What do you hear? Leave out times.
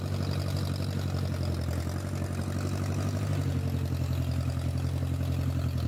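1969 Case Construction King tractor loader's engine running steadily while plowing snow.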